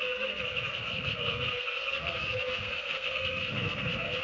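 Chorus of frogs calling steadily: a fast, high pulsing trill with short, lower calls repeating through it. An irregular low rumble lies underneath.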